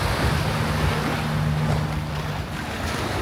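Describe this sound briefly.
Small waves washing onto a sandy beach, with wind buffeting the microphone. A steady low engine hum runs underneath through most of it.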